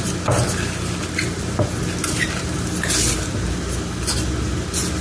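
A few light knocks and clinks of cookware and utensils, the loudest about half a second in, with a brief hiss about three seconds in, over a faint steady low hum.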